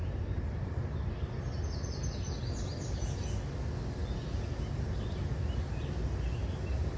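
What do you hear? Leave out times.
Steady low rumble of a car driving slowly, with birds chirping outside.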